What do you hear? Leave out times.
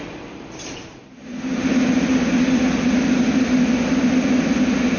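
Metrowagonmash 81-series metro train running through the station.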